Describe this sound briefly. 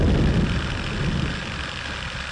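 An engine running.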